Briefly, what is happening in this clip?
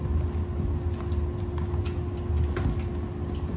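Light, scattered clicks and taps on a hardwood floor from footsteps and a small dachshund's claws, over a steady low hum.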